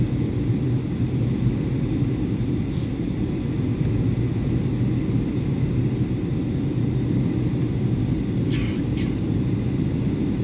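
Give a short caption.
Steady low roar of Boeing 757-200 cabin noise in flight: the engines and airflow as heard from a window seat. A few faint brief clicks can be heard over it.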